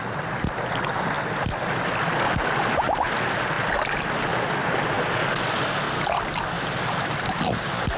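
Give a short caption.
Steady rushing of sea surf, with scattered sharp clicks through it.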